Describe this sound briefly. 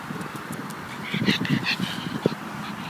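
A pug breathing and sniffing close to the phone.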